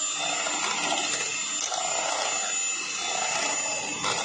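Electric hand mixer running steadily, its beaters churning through wet cake batter in a bowl, with a thin high whine from the motor and a slow swishing that rises and falls.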